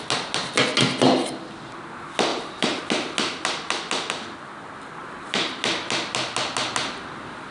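Kitchen knife cutting cornbread in a pan, its blade tapping down through the crust onto the pan bottom in quick runs of sharp taps, about four or five a second. Three runs with short pauses between; the loudest tap is in the first run.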